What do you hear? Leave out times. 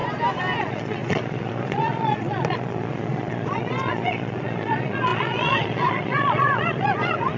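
Scattered short shouts and calls from players and sideline voices across an outdoor soccer field, over a steady low hum.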